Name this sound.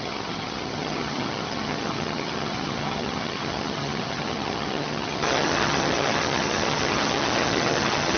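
waterfall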